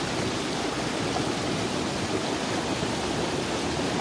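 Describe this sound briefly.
Muddy rainwater runoff rushing and cascading down a rocky gully, a steady, loud rush of water.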